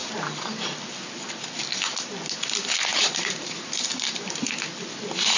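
Thin foil wrapper being peeled off a chocolate surprise egg: irregular crinkling and tearing that starts about one and a half seconds in and gets denser toward the end.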